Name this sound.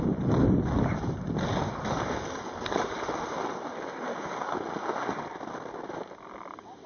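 wind noise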